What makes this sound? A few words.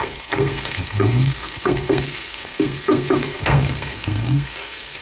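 frying eggs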